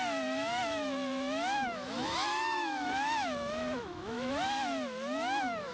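Onboard audio of a racing quadcopter's four brushless motors (RMRC 2204 2600kv) spinning Racekraft 5040 three-blade props, a whine that swings up and down in pitch with the throttle through the turns, dropping sharply twice in the second half.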